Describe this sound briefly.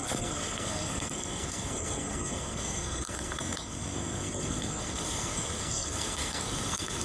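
Steady high-pitched insect drone of the forest.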